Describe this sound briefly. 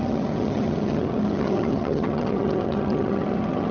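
Kubota U35-4 mini excavator's diesel engine running steadily while it drives an Express Steel hydraulic brush cutter, a constant machine drone.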